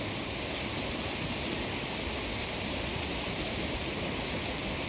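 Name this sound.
rushing noise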